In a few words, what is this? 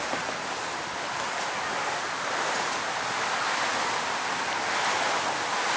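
wind and traffic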